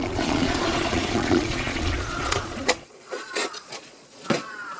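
A steady rushing, water-like noise for about three seconds that cuts off suddenly. It is followed by a few sharp knocks of a plastic box being set into a plastic storage case, with several short high chirps.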